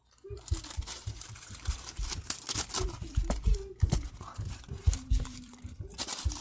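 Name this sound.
rustling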